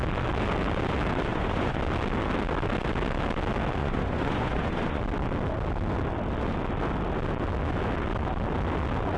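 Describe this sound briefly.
Wind blowing hard across the microphone: a loud, steady rushing noise with no let-up.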